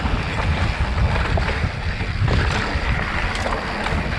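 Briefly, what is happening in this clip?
Mountain bike riding down a dirt trail: tyres rolling over dirt and rocks with frequent knocks and rattles from the bike, and wind on the microphone.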